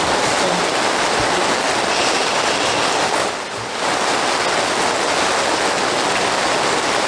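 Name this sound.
rain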